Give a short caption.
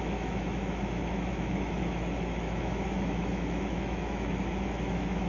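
Steady low drone of offshore drilling rig machinery, running without change.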